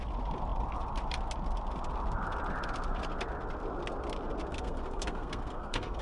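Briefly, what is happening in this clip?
Raindrops ticking irregularly on a vehicle's windshield and body while it drives, over a steady low road rumble and a hiss that swells and fades a few times.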